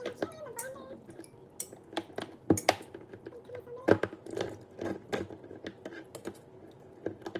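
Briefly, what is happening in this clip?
Hand-held can opener being worked around a tin can.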